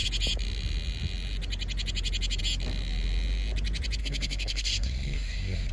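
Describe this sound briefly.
Cicadas singing.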